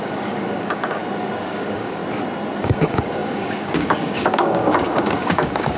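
Table tennis ball clicks against a low hall murmur: one sharp click about two and a half seconds in, then a quick run of ball-on-paddle and ball-on-table clicks as the serve and return are played.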